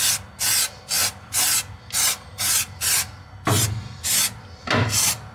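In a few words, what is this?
hand tool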